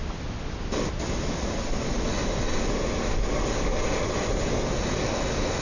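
Airbrush spraying paint through a stencil onto masking tape. It starts with a short click about half a second in, then hisses steadily, swelling louder a few times.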